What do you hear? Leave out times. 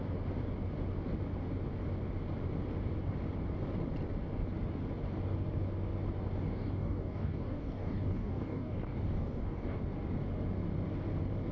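Steady running noise of a vehicle on the move: a constant low engine drone under even road noise.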